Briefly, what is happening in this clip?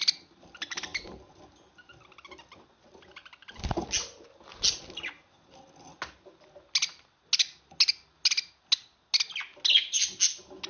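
Budgerigars chirping and chattering in quick short calls.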